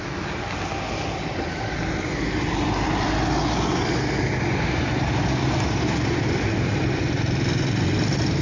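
Hino Profia F20C dump truck's diesel engine running as the truck drives along the road, growing steadily louder and rising in pitch near the end. A motorcycle passes close by late on.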